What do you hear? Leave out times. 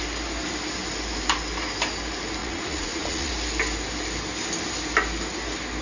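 A wooden spatula stirring and scraping spice-coated vegetables around a kadai, with irregular knocks and clicks of the spatula against the pan over a steady low hum.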